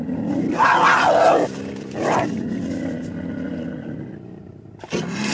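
Cougar (mountain lion) vocalising: a harsh call about half a second in, a shorter one soon after, then a lower sound that fades away, and another call starting near the end.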